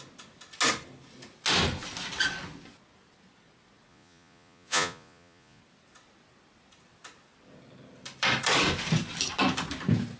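A series of sharp wooden knocks and clatters from a glue-joint breaking-test rig, a plywood lever arm on a glued test block, as it is loaded and handled. A few single knocks come first, and a dense burst of knocking and clattering comes near the end.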